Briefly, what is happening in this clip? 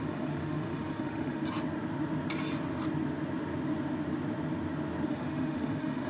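Metal spatula scraping and clanking against a wok as rice vermicelli is stir-fried, in sharp irregular strikes over a steady low rumble.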